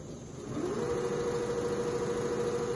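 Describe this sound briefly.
Two-head CNC leather sewing machine stitching at full speed.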